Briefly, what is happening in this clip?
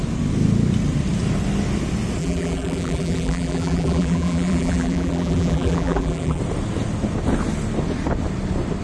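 Motorcycle engine running steadily while riding, with wind noise on the microphone.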